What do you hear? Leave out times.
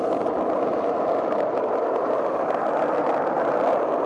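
Skateboard wheels rolling steadily over wet freeway asphalt, a continuous rolling noise with no breaks.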